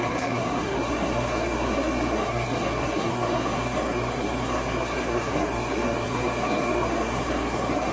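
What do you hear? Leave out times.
R-22 heat pump outdoor unit's compressor running with a steady hum while the outdoor fan stays stopped, held off by a mild weather switch to keep head pressure down in heat mode.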